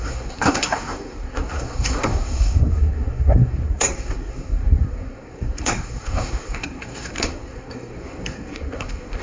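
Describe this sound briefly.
Irregular small clicks and taps of hand work on an outdoor wall light fitting, with parts and fixings being handled and pushed into place.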